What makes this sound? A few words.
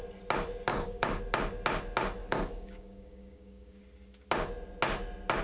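mallet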